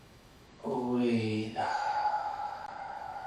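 A man's voice chanting a drawn-out low note for about a second, followed by a higher held tone that fades away over the next two seconds.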